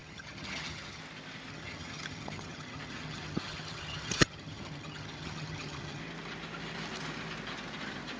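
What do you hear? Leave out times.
Hooves of a Thoroughbred gelding falling on a sand arena as it is ridden, heard as soft irregular beats over outdoor background noise.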